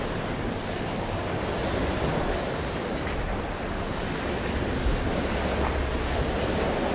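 Sea waves washing onto a shingle beach, a steady rushing, with wind on the microphone that gusts more strongly about five seconds in.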